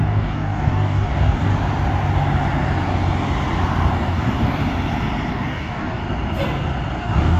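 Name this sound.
fire engine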